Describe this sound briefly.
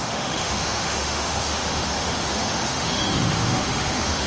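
Outdoor riverside ambience: short bird chirps scattered over a steady low background noise.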